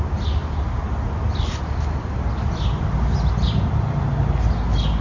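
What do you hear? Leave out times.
Outdoor birds chirping: a scattered series of short, high chirps, each dropping slightly in pitch, over a steady low rumble.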